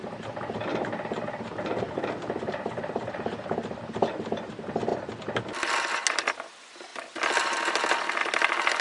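Wooden rammer stick pounding clay-bonded moulding sand into a wooden flask: rapid, repeated tamping strokes as the sand is packed around the pattern. About halfway through the strokes turn brighter and sharper.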